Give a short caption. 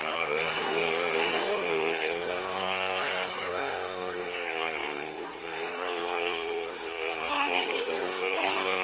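Gasoline-engined radio-control model airplane flying, its engine note rising and falling in pitch as it swoops and passes.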